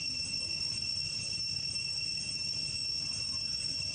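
A steady, high-pitched insect drone, unbroken, over a low rumble.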